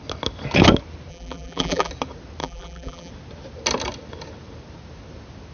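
Microphone handling noise as the mic's cable is moved: a loud bump just under a second in, a cluster of clicks and rustles about two seconds in, and another knock about four seconds in.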